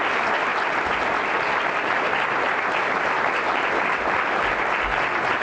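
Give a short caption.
Congregation applauding a full-immersion baptism.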